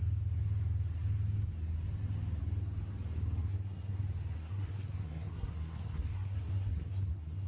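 A loud, steady low rumble with a faint even hiss above it.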